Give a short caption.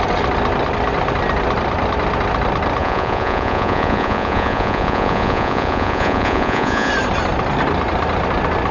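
Heavy diesel engines of a Volvo crawler excavator and a Scania P380 dump truck running steadily while the excavator loads dirt into the truck, with a few short knocks scattered through.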